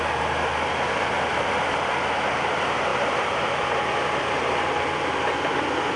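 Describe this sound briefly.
Diesel engines of a dump truck tipping its load and a Shantui bulldozer running steadily.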